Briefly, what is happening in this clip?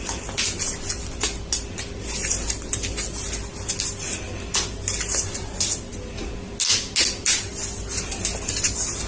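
Teflon thread-seal tape being pulled off its roll and wound around the plastic threads of a pipe adapter: irregular crinkling and rustling.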